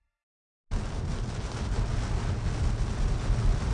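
Heavy rain beating on a car's windshield and body, heard from inside the cabin, with steady road and tyre noise at highway speed. It starts suddenly about a second in, after a moment of silence.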